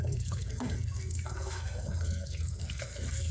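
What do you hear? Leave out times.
Water poured from a plastic pitcher splashing over a wet dog and into a basin below, a steady running-water sound.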